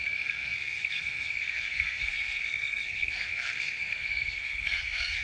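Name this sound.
corella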